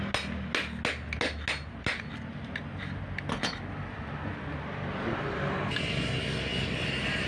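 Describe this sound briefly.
Sharp metallic taps during a solenoid repair: a quick run of about six.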